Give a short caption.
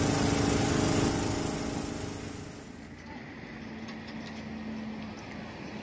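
Small engine-driven water pump running steadily, pumping floodwater out through its hose.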